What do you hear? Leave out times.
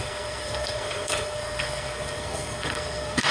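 Wooden dowels being handled.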